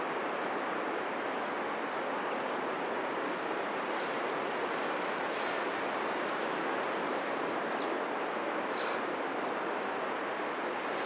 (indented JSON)
{
  "title": "Gotska Sandön, Sweden - Trees creaking",
  "date": "2016-10-20 09:35:00",
  "description": "A set of recordings made in one autumn morning during a work stay in the northwest coast of the uninhabited island of Gotska Sandön, to the east of Gotland, Sweden. Recorded with a Sanken CSS-5, Sound devices 442 + Zoom H4n.\nMost of the tracks are raw with slight level and EQ corrective adjustments, while a few others have extra little processing.",
  "latitude": "58.39",
  "longitude": "19.20",
  "altitude": "17",
  "timezone": "Europe/Stockholm"
}